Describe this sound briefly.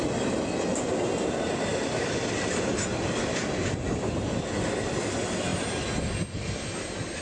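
Cars of a CSX intermodal freight train rolling past at speed, the steel wheels clattering on the rails.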